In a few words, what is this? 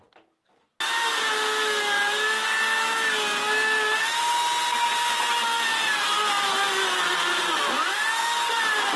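power tool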